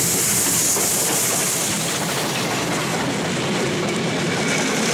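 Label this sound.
steam locomotive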